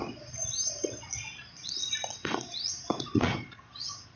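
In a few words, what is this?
bird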